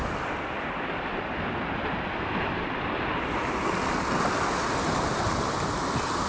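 Sea surf washing against a rock seawall, with wind buffeting the microphone: a steady rushing noise.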